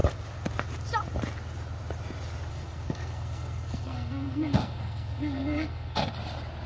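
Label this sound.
child voice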